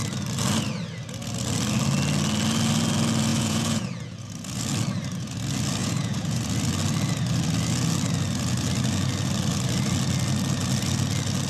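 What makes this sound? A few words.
tractor engine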